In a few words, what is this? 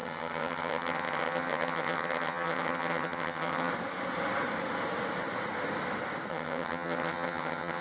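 jet airliner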